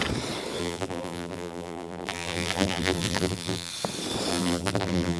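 Inline skate wheels rolling fast over a wooden skate ramp: a steady, dense rumble with scattered sharp clacks from the wheels and frames hitting the surface.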